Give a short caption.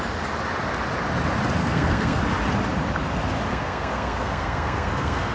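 Steady outdoor background noise.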